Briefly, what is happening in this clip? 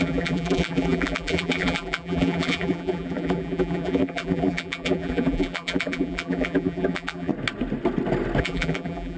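Iceboat sliding fast over lake ice: a continuous grinding hiss from the runners with many quick clicks and rattles from the boat, heard from on board.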